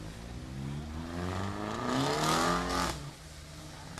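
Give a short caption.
Race-prepared Mini's engine revving up and climbing in pitch as it accelerates out of a hairpin, with a rushing hiss at its loudest.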